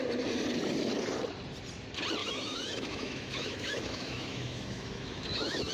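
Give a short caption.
Redcat Terremoto V2 RC monster truck's Turnigy XK-4074 2000KV brushless motor on 4S, whining as the truck speeds up and slows down.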